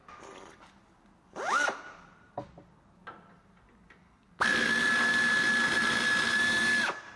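Air ratchet at a rear disc brake assembly. A short burst with a rising whine about two seconds in and a few clicks. Then the tool runs steadily with a high whine for about two and a half seconds and stops.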